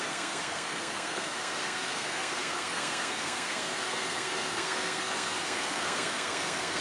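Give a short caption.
MAN Roland 705 five-colour sheet-fed offset printing press running in production: a loud, steady mechanical din with a constant hiss.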